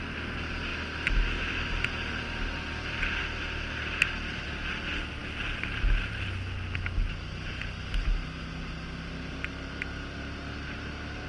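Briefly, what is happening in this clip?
Polaris Sportsman 850 ATV running at a steady trail speed on gravel, with wind buffeting the helmet-mounted microphone and scattered sharp ticks of gravel.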